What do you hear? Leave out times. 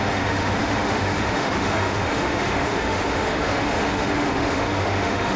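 Preserved Hastings diesel-electric multiple unit 1001 idling at a platform, its diesel engine giving a steady low running drone.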